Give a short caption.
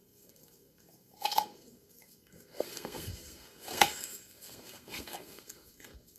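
Dog chewing pieces of raw carrot.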